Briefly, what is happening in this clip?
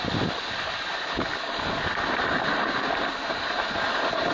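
Snowboard sliding over groomed snow: a faint scraping hiss with scattered light ticks and soft knocks, over a steady high-pitched whine.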